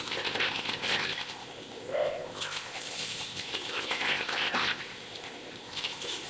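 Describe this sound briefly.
Thattai (flat rice-flour discs) frying in hot oil in a steel kadai: each disc slipped in sets off a burst of sizzling and crackling that settles into a steady bubbling hiss.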